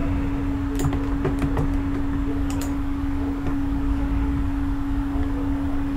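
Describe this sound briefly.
Typing on a computer keyboard.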